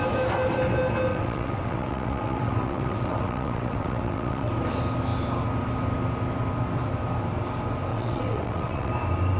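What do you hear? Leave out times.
Inside a Hong Kong MTR M-Train passenger car as it departs a station.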